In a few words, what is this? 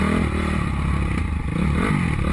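dirt bike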